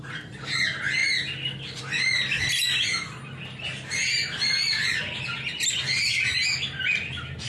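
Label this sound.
budgie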